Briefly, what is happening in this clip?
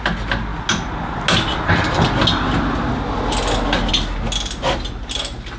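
Ratchet wrench clicking in quick runs, with metal taps and knocks, as nuts and bolts are loosened on a gas golf cart's starter generator.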